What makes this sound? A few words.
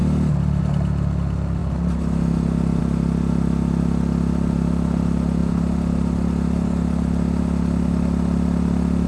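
motorcycle engine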